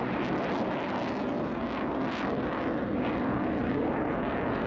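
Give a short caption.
Sukhoi Su-27 jet fighter's twin AL-31F turbofan engines, loud and steady.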